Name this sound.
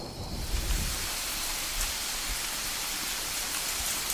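thunderstorm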